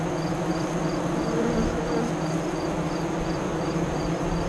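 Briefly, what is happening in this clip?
Honey bees buzzing at a busy hive entrance in a steady, low hum, with occasional low rumbles.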